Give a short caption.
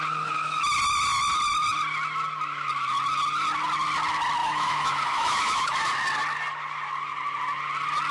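A stripped-down car drifting in circles on concrete.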